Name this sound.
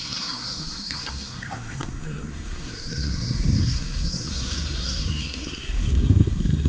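animal calls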